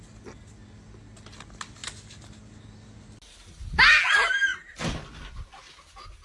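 A low steady hum cuts off, then a loud, wavering, high-pitched shriek about three and a half seconds in, with a shorter cry about a second later.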